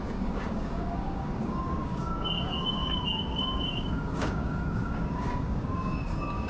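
Metro train running, heard from inside the car: a steady low rumble with a faint whine that wavers in pitch. About two and a half seconds in there is a short run of rapid high beeps, and a sharp click follows soon after.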